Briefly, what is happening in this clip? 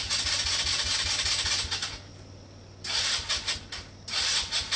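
Electric starter repeatedly cranking a 2018 Polaris Phoenix 200 ATV's single-cylinder engine.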